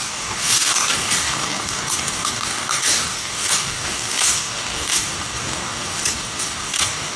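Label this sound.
machete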